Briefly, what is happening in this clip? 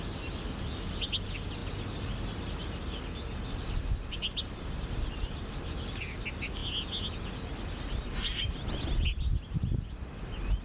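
American goldfinches chirping and twittering, many short high calls scattered throughout, over wind rumbling on the microphone.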